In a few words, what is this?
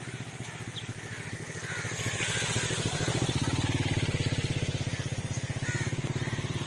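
engine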